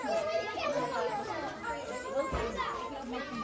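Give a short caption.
A crowd of young children talking and calling out all at once, their overlapping high voices forming a continuous, lively chatter.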